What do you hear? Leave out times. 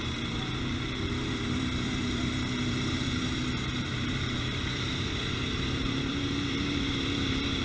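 Vehicle engines running with a steady drone, their pitch slowly rising and falling as they rev.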